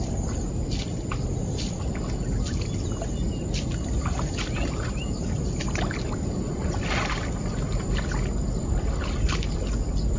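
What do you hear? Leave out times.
Bare feet wading through shallow water and wet grass.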